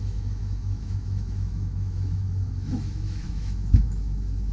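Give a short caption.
Steady low machinery rumble inside a motor catamaran's cabin.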